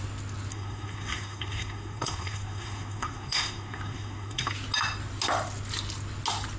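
A spoon stirring and folding shredded cabbage and carrot in mayonnaise dressing in a glass bowl, with irregular sharp clicks as the spoon knocks against the glass.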